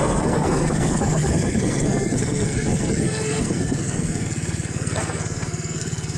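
Motorcycle engine running while riding, then easing off and settling into a steady, evenly pulsing idle about three and a half seconds in.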